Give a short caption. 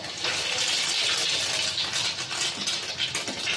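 Egg-dipped chicken spring rolls deep-frying in hot oil in a wok, the oil sizzling and crackling.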